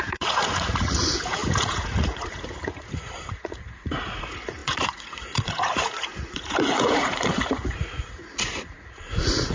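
Water splashing and sloshing, with a few sharp knocks scattered through it.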